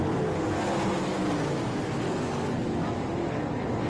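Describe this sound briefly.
A field of winged sprint cars racing on a dirt oval, their V8 engines running together as overlapping engine notes that rise and fall as the cars go through the turns.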